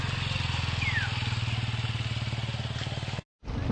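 Small motorcycle engine running steadily at low revs, heard from the rider's seat. The sound drops out for a moment near the end, then the engine running picks up again.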